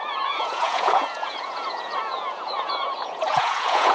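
A flock of birds calling over one another in many short rising and falling calls, with water rushing and splashing that swells about a second in and again near the end.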